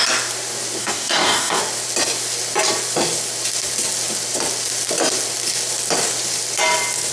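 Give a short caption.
Onion, ginger, green chillies and curry leaves sizzling in oil in a stainless steel skillet while a spatula stirs them, scraping and knocking against the pan.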